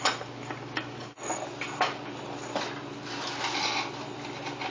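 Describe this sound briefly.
Irregular metal clanks, knocks and scrapes as a manual transmission case, resting on a floor jack, is shifted and worked up into line with the engine, over a steady low hum.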